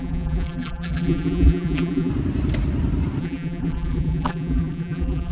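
Motorcycle engine running with a steady low rumble. A few sharp metallic clicks come through at intervals.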